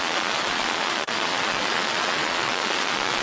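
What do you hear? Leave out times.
Water rushing down a concrete spillway.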